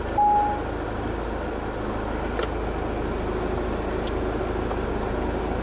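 Steady low background rumble, with one short, steady high tone about half a second in that is the loudest moment.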